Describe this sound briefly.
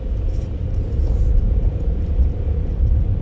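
Car driving slowly on a snow-covered road, heard from inside the cabin: a steady low rumble of engine and tyres on snow, with scattered light clicks.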